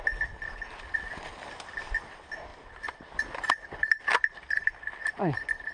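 Footsteps and brush rustling through woodland undergrowth, with a couple of sharp twig snaps about two thirds of the way in. A steady thin high ringing runs underneath.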